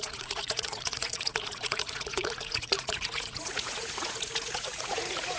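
Shallow seawater lapping at the shoreline, a dense patter of small water ticks and splashes that smooths into a steadier wash about halfway through.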